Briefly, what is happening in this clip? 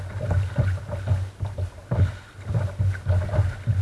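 Small waves slapping and lapping against the hull of a sea kayak as it is paddled through light chop, picked up through a camera mounted on the front deck.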